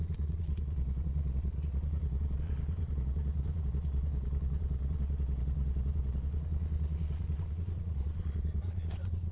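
Polaris RZR side-by-side engine idling steadily while the machine stands still, with a few light clicks.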